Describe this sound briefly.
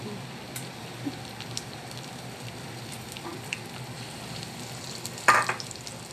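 Besan-battered ajwain leaf bhajji deep-frying in hot oil in a kadhai.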